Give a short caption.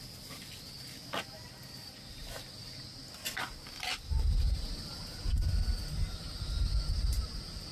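A steady high drone of insects in the background.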